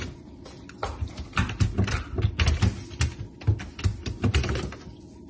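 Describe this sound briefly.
A puppy pawing and scrabbling at the plastic drawer of an open refrigerator, its claws making quick, irregular clicks and taps in bursts with short pauses.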